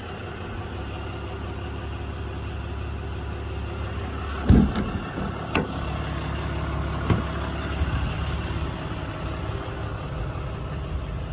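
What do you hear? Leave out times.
Ram 5500's 6.7 Cummins diesel engine idling steadily.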